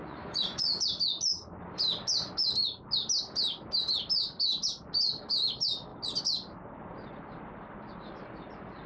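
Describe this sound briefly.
White-eye (mata puteh) singing in long bouts of quick, high twittering notes.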